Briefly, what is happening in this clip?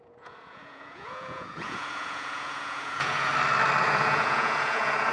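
Cordless drill cutting a hole up through fiberglass composite with a hole cutter.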